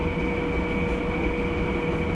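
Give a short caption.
A steady mechanical hum with several constant whining tones, with faint scratching now and then from a graphite pencil drawing on sketchbook paper.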